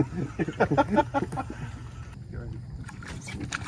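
Men laughing, and near the end water splashing as a hooked alligator thrashes at the surface.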